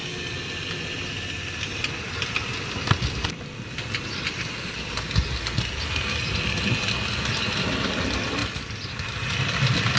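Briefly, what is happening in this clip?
Model trains running around the layout: a steady hiss of wheels and motors on the track, with many small clicks. The sound dips briefly a few times.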